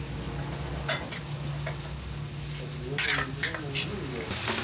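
Dishes and cutlery clinking a few times over a steady low hum; about four and a half seconds in the sound switches to the steady hiss of eggs frying in tomato in a pan.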